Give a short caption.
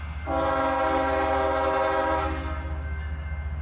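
Norfolk Southern GE ES44DC diesel locomotive's multi-chime air horn sounding the grade-crossing signal as the train approaches: two long blasts, a short one.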